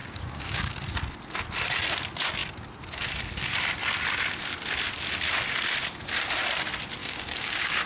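Wrapping crinkling and rustling in irregular bursts as it is pulled and unwound off a bow by hand.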